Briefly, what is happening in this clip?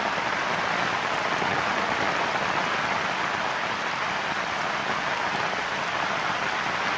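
Heavy rain falling steadily: a dense, even hiss with no letup.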